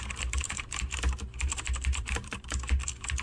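Computer keyboard typing: quick, irregular key clicks, several a second, over a low steady hum.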